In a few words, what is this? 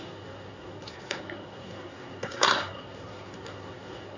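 feather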